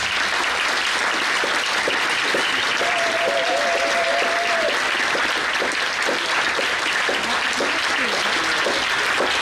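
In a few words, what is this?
applause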